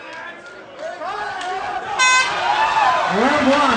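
A short horn blast about two seconds in, signalling the start of the round, with shouting voices from the crowd growing louder after it.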